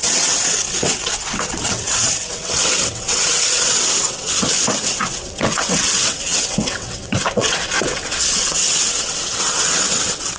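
A thin plastic bag crinkling as it is opened and filled, with a plastic spoon scooping from a plastic tub and making scattered short knocks.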